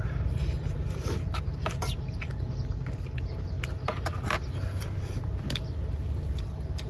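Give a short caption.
People chewing and eating with their hands.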